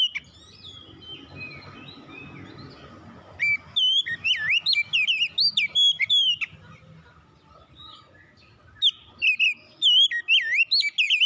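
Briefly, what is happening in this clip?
Oriental magpie-robin (kacer) singing.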